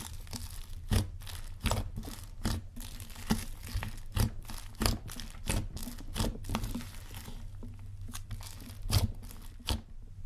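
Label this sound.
slime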